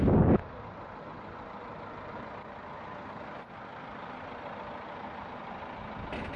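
Fiat Doblò van driving close past for about a second, then an abrupt drop to a steady, quieter hum with a few faint high chirps.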